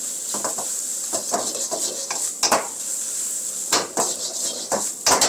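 Metal wok ladle scraping and clanking against a steel wok as fried rice is tossed and stirred, over a steady sizzle. Sharp clangs come every second or so, the loudest about two and a half seconds in and several near the end.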